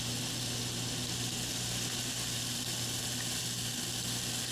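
Steady hiss over a low hum, with a few faint light ticks as lye is poured slowly into a plastic bowl of water.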